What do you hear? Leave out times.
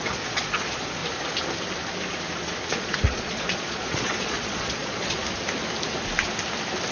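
Steady rain falling.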